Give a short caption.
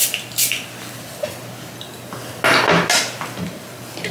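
A glass Miss Dior perfume bottle being handled with small clicks and clinks, and its atomizer giving a few quick sprays onto a paper napkin.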